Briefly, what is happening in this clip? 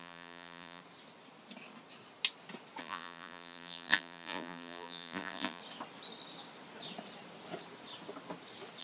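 A wooden-handled putty knife stirring paint in a plastic paint tub.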